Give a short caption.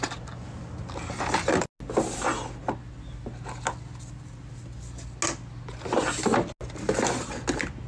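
Keychain hardware and plastic parts being handled: metal key rings and clasps jangling and clinking, and plastic pieces rattling as they are picked out of plastic storage bins and set down on a table, in irregular short clicks and rattles.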